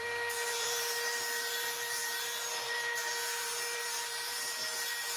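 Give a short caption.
Handheld power grinder running steadily, grinding mill scale off a quarter-inch steel plate: a steady whine over the hiss of the abrasive on the steel.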